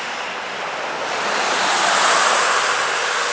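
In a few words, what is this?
freight train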